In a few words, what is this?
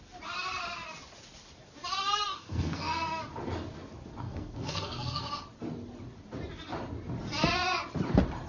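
lamb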